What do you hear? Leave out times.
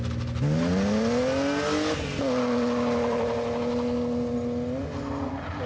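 BMW E36 328is's M52 straight-six held at high revs while drifting, with tyres squealing.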